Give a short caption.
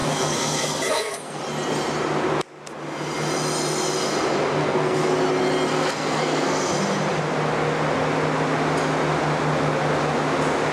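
Forrest Model 480i horizontal band saw running with a steady motor hum while its blade slices through a large block of foam, a loud dense hiss that drops out briefly a few times.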